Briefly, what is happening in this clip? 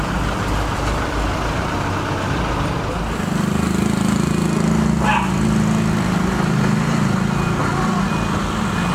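Street traffic: a vehicle's engine rumble builds and passes.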